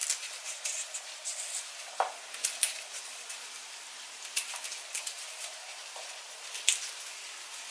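Small knife peeling the tough skin off a raw artichoke's stem and trimming its base: faint, irregular crisp scrapes and snaps of the knife through fibrous plant tissue, the sharpest tick a little over two seconds in.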